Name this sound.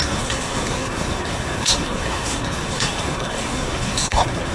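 climbing gear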